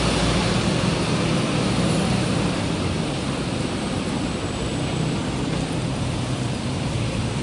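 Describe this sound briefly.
MAN A22 single-deck diesel bus running at an interchange, with a steady low engine hum.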